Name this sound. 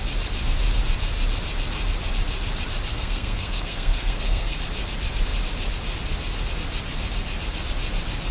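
cicadas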